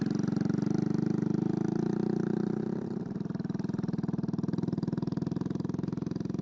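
Small motorcycle engine running as the bike pulls away and rides off. The engine sound drops to a lower, steady level about halfway through.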